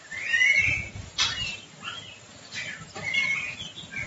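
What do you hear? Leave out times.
A songbird singing faintly, a steady stream of quick, warbling phrases.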